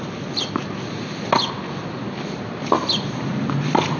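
Three sharp knocks of a tennis ball on a hard court and racket: about one and a half seconds in, near three seconds, and just at the end, the last the loudest. A short high falling chirp repeats in the background about once a second.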